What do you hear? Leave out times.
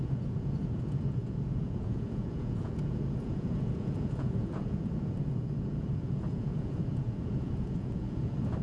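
Airbus A330 cabin noise on final approach, heard from a seat over the wing: a steady low rumble of the engines and airflow.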